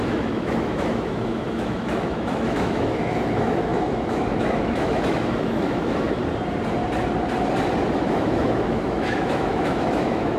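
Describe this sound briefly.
New York City subway trains running through an underground station: a steady loud rumble of steel wheels on rail, clicking over the rail joints.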